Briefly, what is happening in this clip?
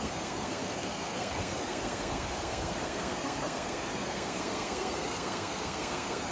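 Fountain jets spraying and splashing down into a pool.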